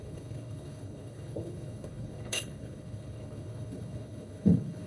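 Small glass bowls handled and set down on a cloth table mat: a light glass clink about two seconds in and a louder dull knock near the end, over a steady low hum.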